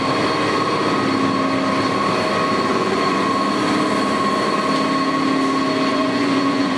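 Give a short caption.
SNCF BB 22200 electric locomotive standing with its cooling blowers and electrical equipment running: a loud, steady rushing noise with several steady whining tones on top.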